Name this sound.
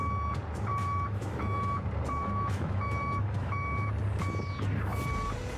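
reversing alarm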